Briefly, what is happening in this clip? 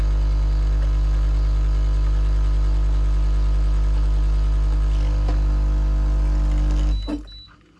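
Kotlie 4-in-1 capsule espresso machine's pump running loud and steady while it brews a cup, the machine vibrating hard.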